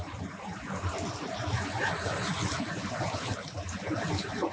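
Chopped onion and carrot frying in a pan, sizzling steadily while tomato sauce is spooned in from a jar and stirred with a wooden spoon.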